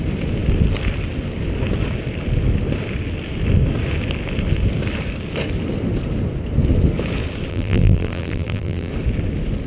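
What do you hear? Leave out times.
Wind buffeting the microphone over the rolling rumble of a dog scooter's tyres on a gravel trail, with scattered bumps and knocks from the rough ground.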